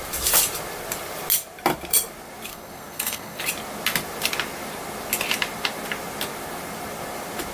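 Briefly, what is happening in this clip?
Metal chopsticks clicking and tapping against a ceramic dish and a plastic container as pieces of marinated swimming crab are lifted out and set down. Scattered light clicks at an uneven pace.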